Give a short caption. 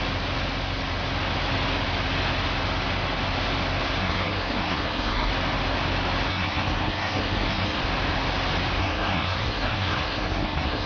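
Engine-driven pressure washer running steadily under load, a constant engine drone with a dense hiss over it.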